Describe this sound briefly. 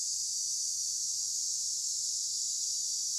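Steady, high-pitched chorus of forest insects.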